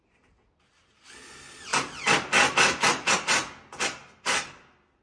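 Cordless drill whirring briefly, then driving a screw into timber in about nine short, loud bursts.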